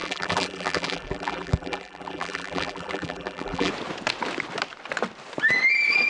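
Quick footsteps crashing through brush and deadfall, with branches snapping and pack gear rustling. About five and a half seconds in, a loud, high elk bugle starts: a rising whistle that then holds steady.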